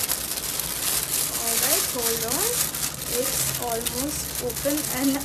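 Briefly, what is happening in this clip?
Crinkling and rustling of a clear plastic bag and shredded paper packing filler being handled by hand, with many small irregular crackles.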